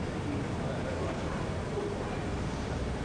Ascolto il tuo cuore, città. I listen to your heart, city. Several chapters **SCROLL DOWN FOR ALL RECORDINGS** - Wednesday evening with birds and swallows in the time of COVID19 Soundscape
"Wednesday evening with birds and swallows in the time of COVID19" Soundscape
Chapter LXXXIX of Ascolto il tuo cuore, città, I listen to your heart, city.
Wednesday, May 27th 2020. Fixed position on an internal terrace at San Salvario district Turin, seventy-eight days after (but day twenty-four of Phase II and day eleven of Phase IIB and day five of Phase IIC) of emergency disposition due to the epidemic of COVID19.
Start at 8:05 p.m. end at 8:52 p.m. duration of recording 46’38”
Torino, Piemonte, Italia, 27 May 2020, 20:05